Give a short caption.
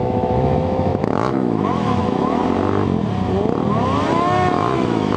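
Several racing motorcycle engines, including the onboard Honda CBR600RR's inline-four, running and revving together on the grid, with many overlapping pitches rising and falling as throttles are blipped.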